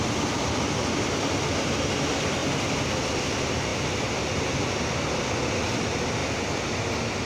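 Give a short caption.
Electric commuter train passing close by on the tracks.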